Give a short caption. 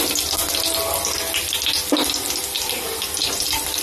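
Cumin seeds and a cinnamon stick sizzling and crackling in hot oil in a kadhai: the cumin has begun to splutter, the tempering (tadka) stage. A metal spoon stirs through the seeds and clinks against the pan a few times.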